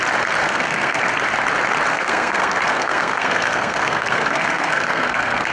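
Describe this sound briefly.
Crowd applauding.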